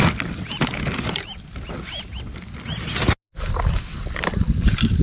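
Lakeside ambience with wind rumbling on the microphone, a bird repeating short chirping notes about twice a second, and a steady high insect drone. The sound cuts out for a moment a little past the middle.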